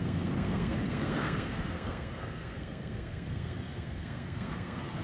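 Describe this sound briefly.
Mediterranean sea waves breaking and washing over a rocky shore, in surges that swell and fade.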